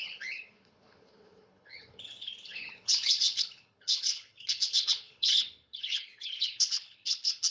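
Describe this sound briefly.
Budgerigars chirping and chattering in quick runs of short, sharp calls.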